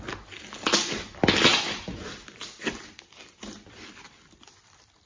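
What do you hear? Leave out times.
Hands kneading, squeezing and pressing a large mass of clay-mixed slime, making sticky squelches and irregular runs of small crackling clicks that come in repeated swells.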